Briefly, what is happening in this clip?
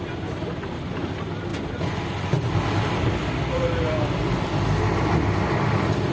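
Steady engine and road noise heard from inside a minibus (matatu) as it moves slowly through city traffic, with voices in the background.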